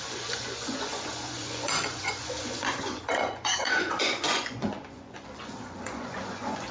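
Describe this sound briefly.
Metal knife, fork and spoon clinking and scraping on a ceramic dinner plate as grilled meat is cut and eaten.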